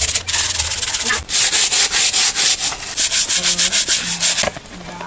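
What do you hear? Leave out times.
Stiff plastic scrub brush scrubbing a white sneaker wet with detergent water.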